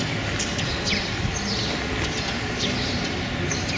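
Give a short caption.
Small birds chirping in short, scattered high calls over a steady low background rumble.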